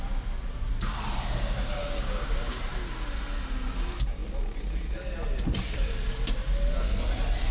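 The electric sliding rear window of a 2008 Dodge Ram 2500 cab opening: a click, then a motor whine that wavers in pitch and runs for about five seconds.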